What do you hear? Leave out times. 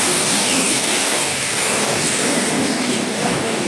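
Pressure washer running with a steady hiss and a rumbling machine note.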